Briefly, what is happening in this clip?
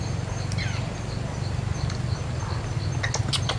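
Outdoor forest ambience around a macaque mother and her nursing newborn: a steady low rumble, insects trilling faintly in a fast pulse, a few sharp clicks and faint brief squeaks or chirps.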